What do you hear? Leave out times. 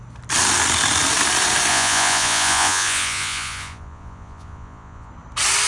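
Saker 20-volt cordless mini electric chainsaw running and cutting through a sapling trunk in two bursts.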